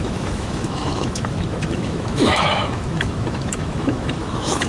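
Eating a bowl of curry udon with vegetables: quiet chewing and small clicks, with one short slurp about two and a half seconds in.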